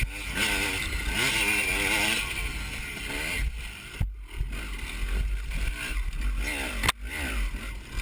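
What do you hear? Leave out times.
Dirt bike engine revving up and down as the bike is ridden over a rough trail, with frequent knocks and rattles from the bike and a steady low wind rumble on the microphone.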